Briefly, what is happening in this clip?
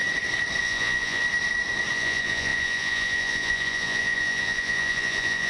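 F-16 Fighting Falcon jet engines at taxi power, giving a steady high-pitched turbine whine over a soft rush of exhaust.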